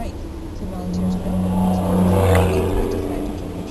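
Road and engine noise heard from inside a moving car as an oncoming truck passes: the sound swells to its loudest about two and a half seconds in, then falls in pitch and fades.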